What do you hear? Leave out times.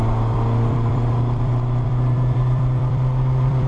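Honda CRX's B20 VTEC four-cylinder engine, breathing through a 2.5-inch cold air intake with an open air filter, heard from inside the cabin as it pulls in fourth gear. Its pitch climbs gradually as the revs rise from about 2,500 to about 4,100 rpm.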